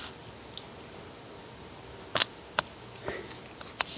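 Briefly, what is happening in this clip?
A cat chewing and mouthing a rubber band: scattered soft clicks and smacks.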